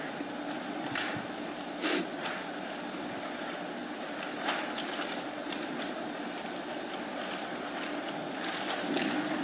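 Steady room hum of a meeting chamber heard through the sound system, with a few faint knocks and rustles. A sharper knock about two seconds in is the loudest thing.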